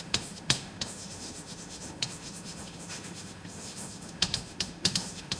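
Chalk writing on a blackboard: faint, short scratches and taps of the chalk, coming in scattered clusters as the letters are written.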